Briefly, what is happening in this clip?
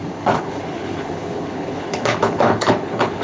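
Ratchet socket wrench with an extension undoing the 10 mm bolts around a plastic washing-machine tub.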